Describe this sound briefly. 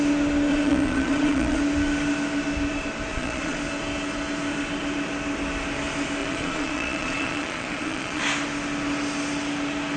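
Airbus A321neo's Pratt & Whitney geared turbofan engines running with a steady whine over a rushing noise.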